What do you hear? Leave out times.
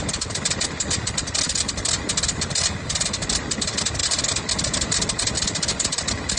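Freshly overhauled 120 hp Le Rhône nine-cylinder rotary engine of a Fokker Dr.I triplane running on its first run, a fast, even, rattling stream of firing pulses.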